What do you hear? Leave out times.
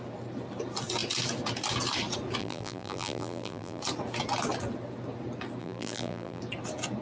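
Trading cards and their packaging being handled: irregular crisp crinkles, rustles and small clicks.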